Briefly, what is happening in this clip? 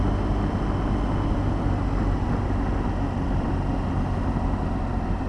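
BMW R1200GS Adventure motorcycle's boxer twin engine running on the move.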